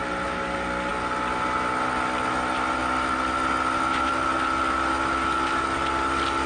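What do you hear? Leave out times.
Vespa PX 150's single-cylinder two-stroke engine running under way, its note rising and falling with road speed. It grows louder for a while, there are a couple of sharp clicks.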